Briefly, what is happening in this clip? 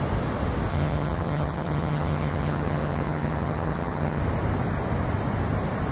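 Tsitsa River rushing over rock rapids and falling over Tsitsa Falls: a steady, even rush of water with no breaks.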